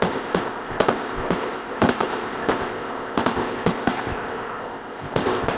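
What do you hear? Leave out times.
Starmine fireworks barrage: aerial shells bursting in rapid succession, sharp bangs over a continuous crackling haze.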